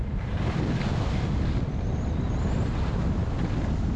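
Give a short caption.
Wind buffeting a GoPro Hero 8 Black's microphone during a downhill ski run, a steady rumble.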